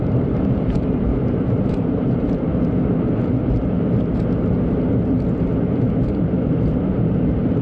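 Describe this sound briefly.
Steady in-cabin engine and road noise of a Suzuki Alto Turbo RS (HA36S) cruising along a town road, its turbocharged 660 cc three-cylinder running at an even pace.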